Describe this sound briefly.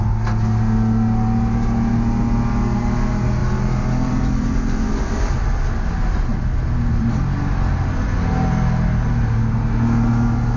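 Race car's engine heard from inside the cockpit under full racing load, its note climbing and falling several times as it accelerates and slows through the course, over a constant rumble of road and wind noise.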